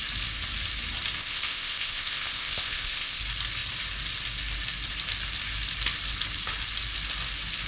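Fish fillets frying in a pan: a steady sizzle with fine crackles and spits.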